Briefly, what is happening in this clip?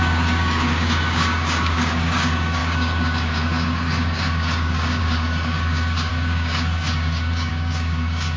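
Compact tractor engine running steadily under load while it pulls a box blade with its tines down through the soil. Scattered clicks and rattles sound over it, and the drone fades slowly as the tractor moves away.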